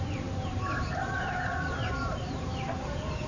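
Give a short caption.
Birds calling: a rooster crowing among many short chirps from small birds.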